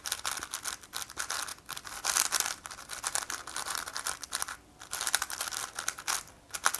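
MoYu AoChuang WR M magnetic 5x5 speedcube being turned fast by hand: rapid, dense clicking and scraping of plastic layers sliding past each other, in quick runs of turns with brief pauses about four and a half seconds in and again near the end. These are the first turns of a brand-new cube straight out of the box.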